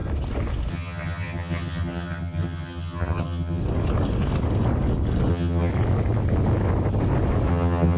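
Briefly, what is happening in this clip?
Wind rumbling on the microphone of an action camera on a moving mountain bike, with scattered clicks and knocks from the bike on the trail.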